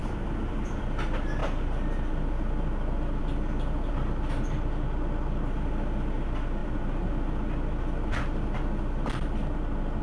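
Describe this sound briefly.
Mercedes-Benz Citaro city bus's rear-mounted diesel engine idling at a stop, a steady rumble with a few sharp clicks.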